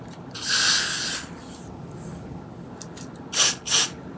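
Aerosol hair spray can spraying onto a wig cap at the hairline to set it like glue: one hiss about a second long, then two short bursts about three and a half seconds in.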